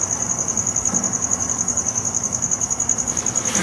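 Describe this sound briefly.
A steady high-pitched whine with a fine, even pulse runs under everything. A few light clicks and clinks come from the crankshaft main-cap bolts and tools being handled.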